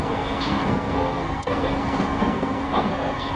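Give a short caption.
Running noise heard inside an E233-series electric commuter train travelling at speed: a steady rumble of wheels on rail with a steady electric hum underneath.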